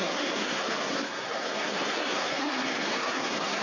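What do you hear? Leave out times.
Niagara Falls: a huge volume of water rushing over the brink in a steady, dense rush of noise.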